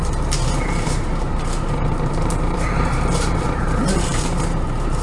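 Clear plastic bag crinkling and rustling as hands unwrap a packaged formicarium, over a steady low hum.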